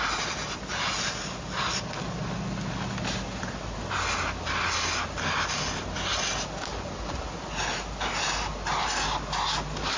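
Felt-tip marker drawing wavy lines on a journal's paper page: a run of faint, short scratchy strokes, about two a second, with brief pauses between groups.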